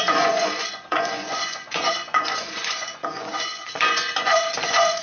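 Wooden spoon stirring and knocking whole spices around a cast-iron skillet as they dry-roast, the hard spices scraping and rattling on the iron. Sharp knocks come about once a second over a steady ringing tone.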